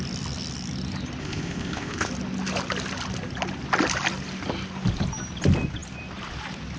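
A hooked smallmouth bass being played and reeled in beside a fishing kayak: scattered knocks and splashy water sounds over a steady low hum. The loudest is a sharp thump about five and a half seconds in.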